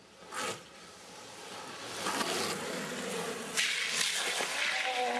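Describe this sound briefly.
Longboard wheels rolling and sliding on asphalt as riders drift through a corner, in two passes that build and fade, with shouts over them.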